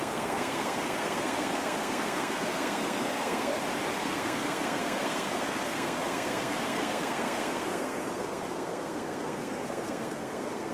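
River rapids rushing steadily, an even wash of whitewater. About seven and a half seconds in, the sound turns duller and slightly quieter as the high hiss drops away.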